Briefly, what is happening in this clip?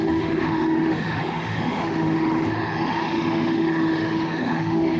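Backhoe loader's diesel engine running under load as its backhoe arm works.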